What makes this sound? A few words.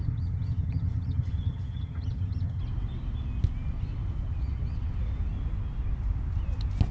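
kick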